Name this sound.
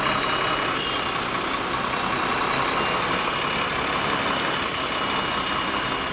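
excavator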